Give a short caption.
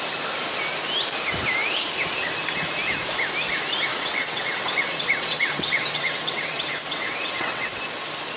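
Rural outdoor ambience: insects keep up a steady high-pitched drone.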